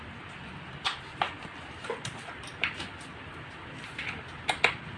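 Irregular sharp clicks and knocks of hard plastic and metal parts as an office chair armrest is fitted to the seat and a screw is set into its bracket. Some come in quick pairs, and the loudest are near the end.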